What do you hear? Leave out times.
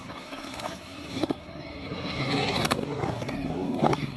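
Demolition of a brick wall: hammer blows on brick and concrete, with bricks breaking away and rubble falling, in a run of sharp knocks.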